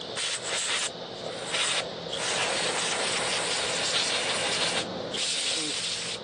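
Aerosol cleaner hissing out through a thin straw in four spurts, the third one long, blasting grime off an outboard motor's ignition points and coils.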